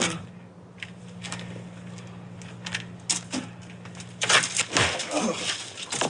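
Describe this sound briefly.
Brief voices and short movement sounds over a low, steady hum.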